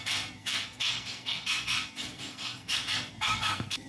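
Crinkly packaging wrap rustling in a quick series of short bursts as a watch case is worked out of its box tray.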